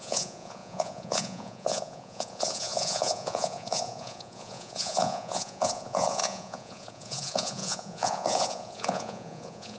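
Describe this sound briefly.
A metal spoon stirring tuna salad (tuna, celery and mayonnaise) in a stainless steel mixing bowl: irregular clinks and scrapes of spoon against the bowl.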